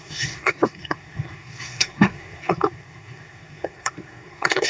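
Sharp clicks of a computer mouse and keyboard, in ones and pairs spaced over a few seconds, then a quick clattering run of clicks near the end.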